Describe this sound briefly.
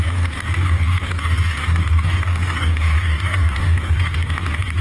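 An engine running steadily.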